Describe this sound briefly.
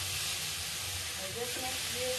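Squash and long string beans sizzling steadily as they stir-fry in a nonstick frying pan over a gas flame, stirred with a silicone spatula.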